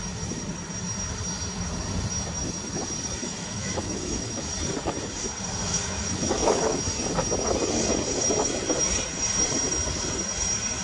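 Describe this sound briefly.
Boeing 929 Jetfoil's gas turbine engines running as the vessel moves off from the pier.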